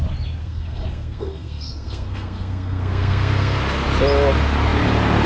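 Chickens clucking in the background over a steady low hum, with a short call a little past halfway. A broad rushing noise swells up about halfway through and grows louder.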